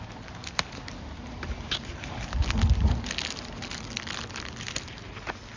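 Clear plastic wrap around an air-layer root ball crinkling and crackling as it is handled, in scattered sharp clicks, with a louder low rumble about two and a half seconds in.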